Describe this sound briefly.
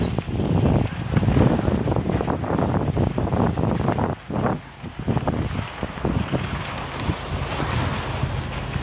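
Wind rushing and buffeting on the microphone, over a steady hiss of skis sliding on snow.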